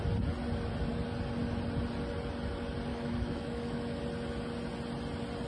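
Kubota KX080-4 midi excavator's diesel engine running under hydraulic load as the boom and arm are worked, a steady mechanical noise with a steady whining hum over it. A brief knock sounds about half a second in.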